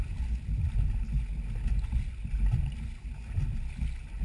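Dragon boat moving under paddle: low rumbling water and hull noise with wind buffeting the microphone, rising and falling unevenly.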